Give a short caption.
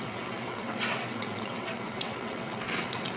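Plastic spork scraping and tapping food from a stainless steel tray compartment, faint and irregular.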